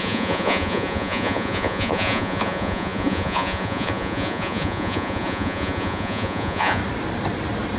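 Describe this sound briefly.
Kitchen knife scraping the slime off the skin of a split eel on a cutting board, in short irregular strokes and clicks over a steady background noise.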